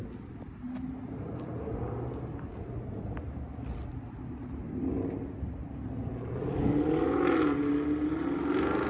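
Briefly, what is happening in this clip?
2023 Camaro SS's 6.2-litre V8 sounding through a Corsa Extreme catback exhaust as the car drives off.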